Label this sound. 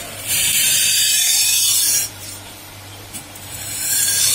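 knife sharpening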